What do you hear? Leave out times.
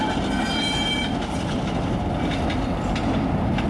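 EMD G22 diesel-electric locomotive moving slowly along the track.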